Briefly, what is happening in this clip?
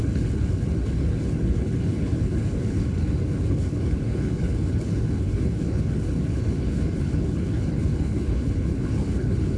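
Steady low rumble of a jet airliner's engines and rushing air, heard inside the passenger cabin on final approach, with a faint steady hum above it.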